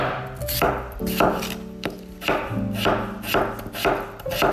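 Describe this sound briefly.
Chef's knife slicing a peeled raw potato on a wooden cutting board.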